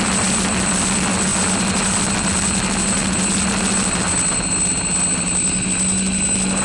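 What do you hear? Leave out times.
Quadcopter's electric motors and propellers buzzing steadily, picked up by a camera mounted on the craft.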